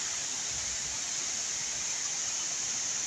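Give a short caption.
Steady outdoor ambience: an even hiss with a high, unchanging whine over it, a short chirp.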